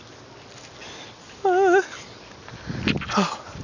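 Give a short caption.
Young toy schnauzer puppies yipping and whining in play.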